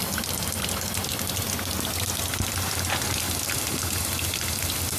Serre, collège de Saint-Estève, Pyrénées-Orientales, France - Robinet qui fuit sous la serre d'horticulture
Preneur de son : Thierry